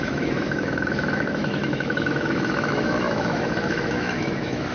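Steady, loud rumble of a large crowd moving on foot, with a thin high tone pulsing through the first three seconds.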